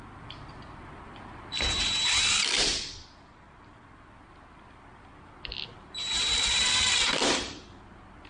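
Cordless drill-driver running twice, about a second each time, spinning in T30 Torx bolts to fasten a differential actuator; each run gets loudest just before it stops as the bolt seats.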